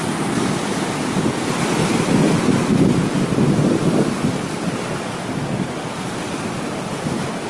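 Ocean surf washing in, with wind rumbling on the microphone, swelling about two and a half seconds in.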